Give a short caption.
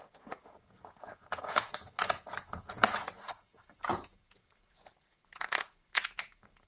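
A small cardboard box being torn open by hand and the plastic packaging inside crinkled, in irregular rustles with scattered sharp clicks and knocks.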